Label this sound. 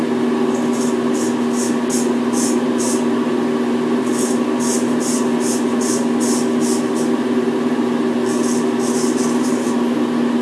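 razor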